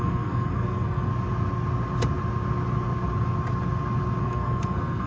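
Packaged rooftop HVAC unit running: a steady low mechanical hum with a thin steady whine over it, and a few light clicks.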